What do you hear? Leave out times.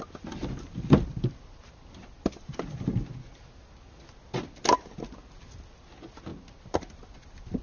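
Split birch firewood being tossed by hand from a trailer onto a woodpile.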